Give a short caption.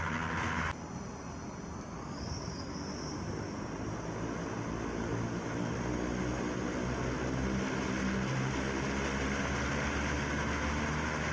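A large homemade multirotor (manned-drone frame) hovering: its electric motors and big propellers give a steady, low, buzzing hum.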